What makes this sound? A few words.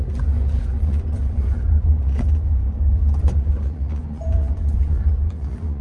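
truck engine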